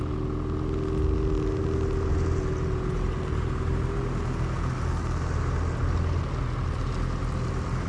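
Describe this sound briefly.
Snowmobile engines running with a steady low rumble as several sleds pull out and pass one after another.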